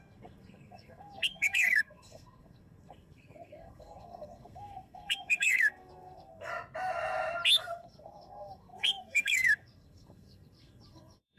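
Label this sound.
bulbul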